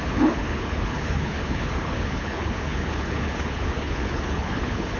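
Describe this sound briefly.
Steady running rumble and rail noise heard from inside a carriage of a Sydney Trains K-set double-deck electric train travelling at speed.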